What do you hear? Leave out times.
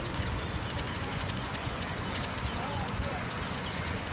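Outdoor park ambience recorded while walking.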